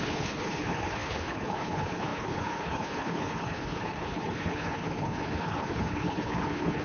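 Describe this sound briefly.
JCB Fastrac tractor engine running steadily under load as it pulls a bale stacker, a steady hum that rises slightly in pitch, over a constant rush of noise.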